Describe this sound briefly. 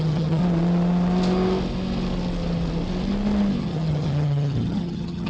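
Rally car engine heard from inside the cabin, running hard at high revs.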